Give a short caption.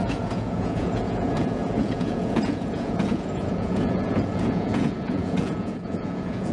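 Diesel locomotive engine running steadily as it rolls past close by, with wheels clicking over the rails throughout.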